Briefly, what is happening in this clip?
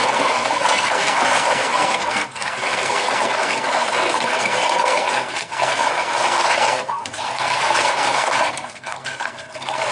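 Wire hand whisk beating instant yeast and sugar into lukewarm water in a plastic tub, a fast steady rattle of the wires against the tub, with water poured in from a small steel saucepan; the yeast and sugar are being dissolved so the yeast can ferment.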